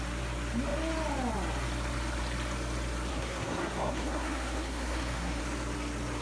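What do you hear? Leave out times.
Bathtub faucet running hard, pouring a stream into a partly filled tub, a steady rush of water over a low hum.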